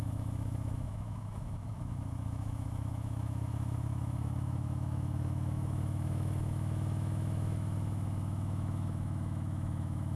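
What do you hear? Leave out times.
Motorcycle engine running under way, its pitch climbing slowly as the bike gathers speed.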